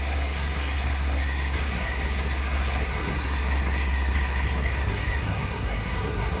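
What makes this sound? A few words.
semi truck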